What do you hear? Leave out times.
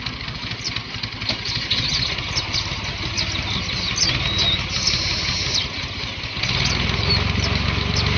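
A tractor engine running steadily while driving a boom sprayer through the crop.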